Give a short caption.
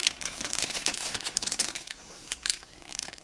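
Anti-static plastic bag crinkling and crackling as it is handled and worked open by hand.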